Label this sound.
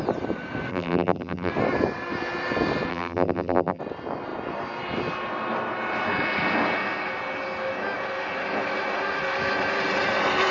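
model boat engine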